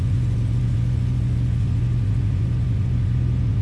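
Narrowboat's inboard engine running steadily at cruising speed, a low, even hum that does not change.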